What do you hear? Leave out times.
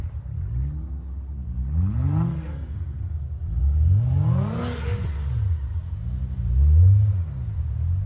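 Nissan GT-R R35's twin-turbo V6 through an Armytrix aftermarket exhaust, revved up and down over and over while drifting in snow.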